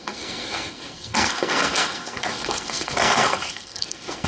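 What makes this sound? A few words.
plastic packet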